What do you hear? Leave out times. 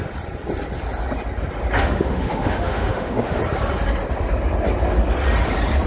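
Loaded-car freight train of covered hopper cars rolling slowly past at close range: a steady rumble of wheels on rail with scattered clanks.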